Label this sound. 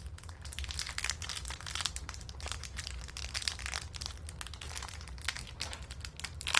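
candy wrapper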